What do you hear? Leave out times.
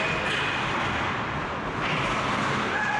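Ice hockey game sounds: players' shouts and a few sharp knocks of sticks and puck over a steady hiss of skates and rink noise.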